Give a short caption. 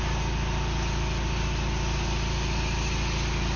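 8 gpm pressure washer's engine running steadily under a high-pressure water jet hissing from the wand and spraying onto concrete steps.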